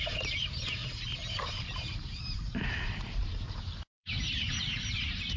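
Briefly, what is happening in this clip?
A dense chorus of small birds chirping and chattering, many short calls overlapping, over a low rumble.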